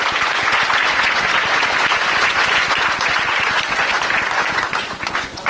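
Audience applauding: a dense, steady clapping that thins out to a few scattered claps near the end.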